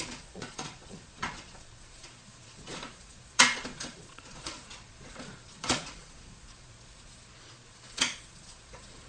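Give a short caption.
A wooden spoon stirring cooked rice in a stainless steel Instant Pot inner pot: soft scraping with irregular knocks of the spoon against the pot.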